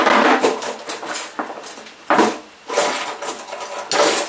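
Handling and rummaging noises: small hard objects clattering and rustling, with an irregular series of sharp knocks, the loudest about a third of a second in.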